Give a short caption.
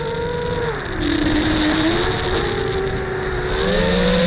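Quadcopter's Emax Eco 2306 brushless motors and propellers whining in flight, picked up by the onboard camera.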